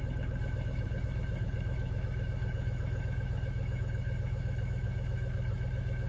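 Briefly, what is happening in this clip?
2004 Chevrolet Tahoe Z71's V8 through an MBRP aftermarket exhaust, cold-starting at 30 degrees.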